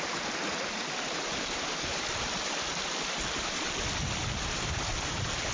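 Small snowmelt creek rushing steadily over rocks. About four seconds in, low buffeting from wind on the microphone comes in for a second or so.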